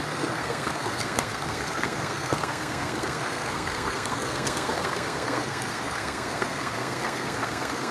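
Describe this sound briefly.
Shallow rocky forest stream running steadily over stones and a small cascade, with a couple of faint knocks.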